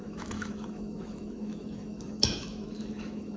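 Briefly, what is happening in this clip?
Close-miked chewing and mouth sounds of a person eating, with many small clicks and a few sharper knocks of a spoon or dish against tableware.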